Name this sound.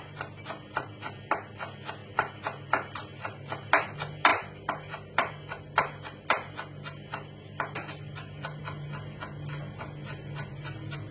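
knife chopping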